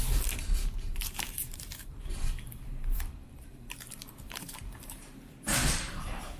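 Tram rolling slowly along the track. Its low rumble fades over the first couple of seconds, leaving scattered creaks and clicks, and a short burst of hiss comes about six seconds in.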